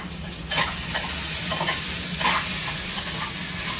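Spoon stirring and scraping potato pieces in a stainless steel pan on a gas stove, several short scraping strokes with a sharp clink at the start, over a steady frying sizzle.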